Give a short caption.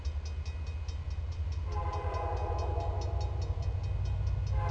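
Diesel passenger train approaching, its engine rumble steady and low.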